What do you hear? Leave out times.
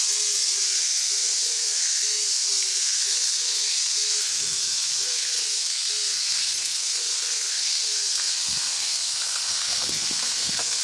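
Cicadas in the summer woods making a steady, high, hissing drone.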